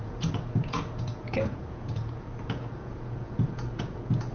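Computer keyboard keys and mouse buttons clicking in an irregular scatter of short, sharp clicks while working in 3D software.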